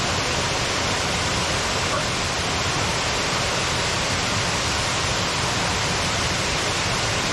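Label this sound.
waterfall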